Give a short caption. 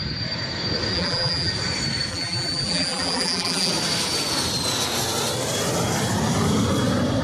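A US Air Force Thunderbirds F-16 Fighting Falcon jet flying low overhead on landing approach.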